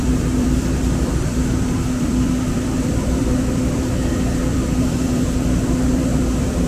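Steady hum and rumble inside a Muni Metro light-rail car, with a constant drone holding one pitch.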